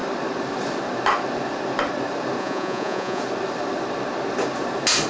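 Ceramic dinner plates clinking as they are handled and set down, four sharp knocks with the loudest near the end, over a steady background hum.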